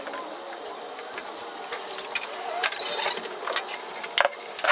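Scattered light clicks and taps from a panel and small tools being handled on a wooden floor, a few at a time, coming thicker and louder near the end.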